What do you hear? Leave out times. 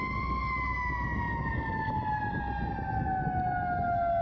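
Fire engine siren wailing.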